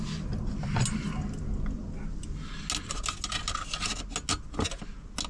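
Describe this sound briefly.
Small metal parts of a backpacking gas-canister stove clicking and clinking as they are handled and fitted onto the burner.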